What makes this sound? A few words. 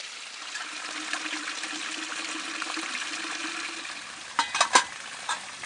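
running water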